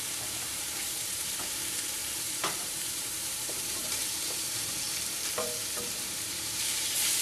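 Thick masala paste sizzling in oil in a non-stick kadai over medium flame while being sautéd, with a few knocks and scrapes of a wooden spatula. The sizzle gets louder near the end as fried potato pieces go into the pan.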